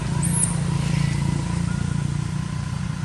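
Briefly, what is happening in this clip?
Baby macaque crying.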